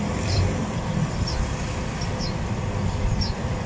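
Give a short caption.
A dog barking.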